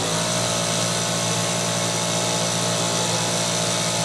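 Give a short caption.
Juki feed-off-the-arm industrial sewing machine running a seam at a steady high speed, starting abruptly.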